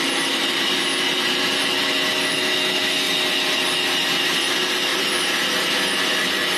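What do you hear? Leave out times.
iRobot Roomba e5 robot vacuum running in spot-clean mode: its suction fan and brushes give a steady whir with several constant whining tones above it.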